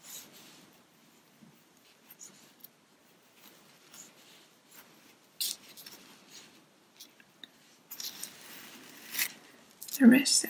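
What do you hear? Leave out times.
Polyester fibrefill being pulled apart and stuffed into a small crocheted toy body, pushed in with a crochet hook: faint, scattered short rustles and crackles with long quiet gaps between them.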